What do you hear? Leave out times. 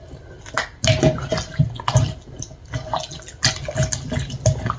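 Silicone spatula stirring a wet beef stew in a pot: soft squelching and sloshing with irregular light knocks and scrapes against the pot.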